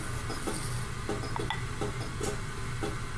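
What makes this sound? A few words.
pouring water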